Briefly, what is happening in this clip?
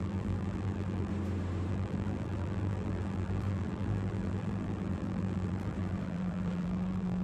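Tigercat 718E wheeled feller buncher's diesel engine running steadily under load as it drives through deep floodwater, with water churning and splashing around its tyres.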